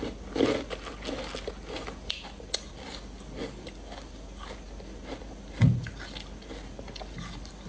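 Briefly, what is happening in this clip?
Hard clear ice being bitten and chewed close to the microphone.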